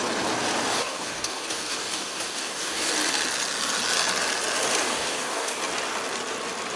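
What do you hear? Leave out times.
Marx 666 toy locomotive's electric motor running and the train's wheels rolling on the track as it pulls its cars past, a steady mechanical whirr.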